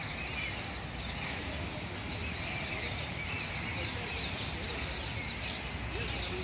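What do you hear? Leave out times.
Outdoor ambience: many small birds chirping on and off over a steady low background rumble.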